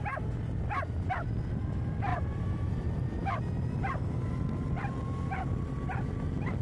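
Dog barking and yipping in short, repeated calls, about a dozen of them, over a steady low rumble.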